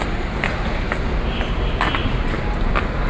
Tianjin Road, Shanghai - Walking on the street
Walking on the street, Binaural recording, Zoom H6+ Soundman OKM II
Shanghai, China, 7 December 2013, 13:18